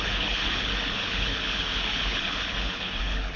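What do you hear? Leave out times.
Two-stroke dirt bike engine heard from the bike while riding.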